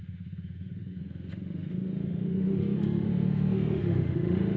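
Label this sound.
vehicle engine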